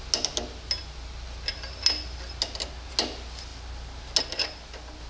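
Irregular metallic clicks of a wrench working the valve-adjusting screw and lock nut on a John Deere B's rocker arms while the valve clearance is set, over a steady low hum.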